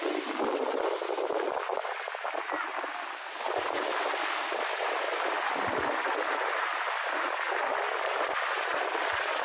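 Small surf breaking and washing over the sand at the water's edge: a steady rush of water with a crackle of foam.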